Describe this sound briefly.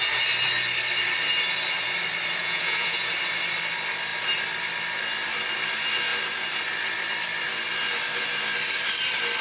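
Milwaukee M18 FUEL 2782-20 cordless metal-cutting circular saw running under load as its blade cuts through 3/8-inch steel flat bar in one long continuous cut, a steady whine over harsh cutting noise.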